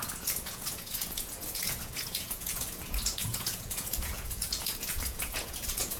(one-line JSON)
{"title": "Rumelange, Luxembourg - Hutberg mine", "date": "2015-05-23 08:30:00", "description": "Very quiet ambience in an abandoned mine called Hutberg.", "latitude": "49.47", "longitude": "6.02", "altitude": "393", "timezone": "Europe/Luxembourg"}